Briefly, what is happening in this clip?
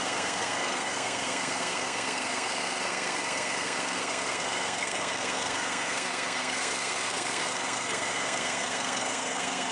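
Yamaha EF2800i inverter generator's single-cylinder four-stroke engine running steadily at its lower economy-mode speed, a quiet even hum. Neither pitch nor level changes.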